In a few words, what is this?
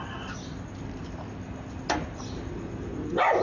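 dog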